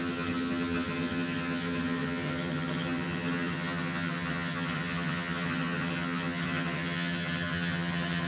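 Zenoah G260 26 cc two-stroke petrol engine in a quarter-scale RC car chassis running steadily at idle, then cutting out suddenly at the very end.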